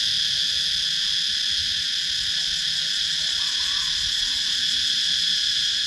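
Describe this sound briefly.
Cicadas singing: a continuous high-pitched insect drone with a fast pulse, holding steady throughout.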